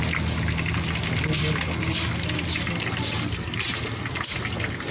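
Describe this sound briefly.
Fish pieces deep-frying in hot oil in a large iron karahi: a steady sizzle.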